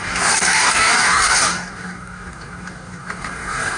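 Electric motor and gear drive of a Rivarossi 4-6-6-4 Challenger model steam locomotive whirring as it runs along the test track. It is loud for about a second and a half, then quieter with faint clicks of the wheels on the rails, building again near the end.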